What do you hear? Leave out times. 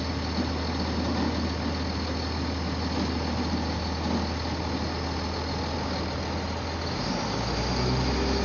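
On-board sound of a 1999 NovaBus RTS transit bus with its Cummins ISC straight-six diesel engine running steadily.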